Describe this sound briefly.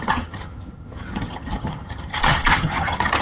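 Hands opening and handling a trading card box's cardboard and plastic packaging: irregular rustling, scraping and sharp clicks.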